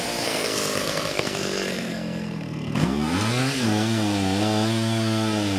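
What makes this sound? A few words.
chainsaw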